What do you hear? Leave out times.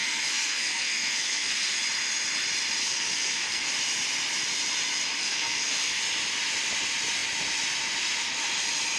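Eurofighter Typhoon's jet engines running steadily at ground idle: a loud, even rush of jet noise with a high whistle on top.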